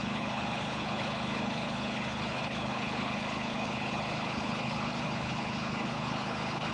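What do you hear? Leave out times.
Pacific Tek vacuum excavator running steadily: its engine and vacuum blower give a constant, unchanging hum with a rush of air over it.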